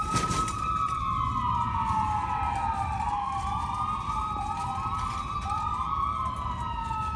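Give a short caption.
Several police car sirens wailing at once. Their rising and falling wails overlap out of step with one another over a low traffic rumble.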